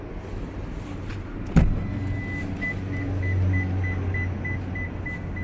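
Suzuki Spacia's power rear sliding door opening: a clunk as the latch releases, then the door motor hums while the warning buzzer beeps about three times a second, ending in a click as the door stops.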